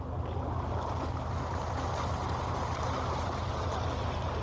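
Fishing boat's engine running steadily with a low throb, under the rush and splash of sea water moving past the hull.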